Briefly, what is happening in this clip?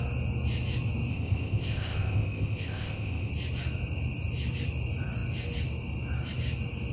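A steady low industrial hum from the Casting Solutions casting plant, the noise complained of as breaking the noise ordinance.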